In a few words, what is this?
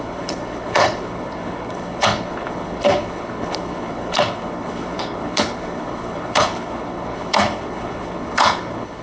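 slime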